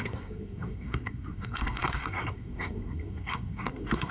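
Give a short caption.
Handling noise from an Asus TUF Gaming H3 headset turned over in the hands.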